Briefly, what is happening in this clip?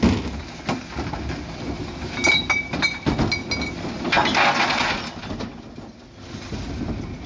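Refuse collection lorry's diesel engine running while its rear bin lift tips wheelie bins.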